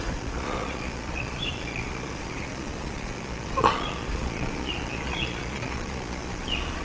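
Steady distant traffic hum with scattered bird chirps. Over it come a sharp click soon after the start and a brief rising squeak about three and a half seconds in, from the MC-599 antenna's metal telescoping whips being pulled out by hand.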